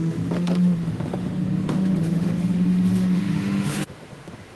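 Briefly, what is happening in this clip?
A motor vehicle's engine running nearby, its low hum shifting in pitch and growing louder, with a few clicks and knocks of items being handled.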